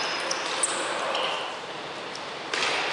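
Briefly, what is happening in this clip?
Table tennis rally: the ball clicking off the rackets and the table over the steady noise of a sports hall, with a few short, high squeaks.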